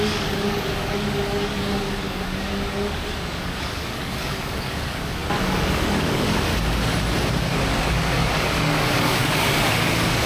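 Bangkok BTS SkyTrain running: a steady rumble of the ride with a humming motor tone, which gets louder from about five and a half seconds in.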